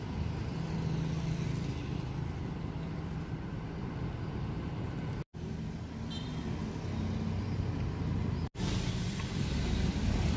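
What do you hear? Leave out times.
Roadside traffic: motorcycles and cars passing, with a large intercity coach driving by and pulling away.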